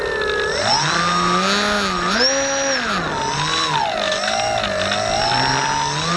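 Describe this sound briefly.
Bixler RC plane's electric motor and propeller whining.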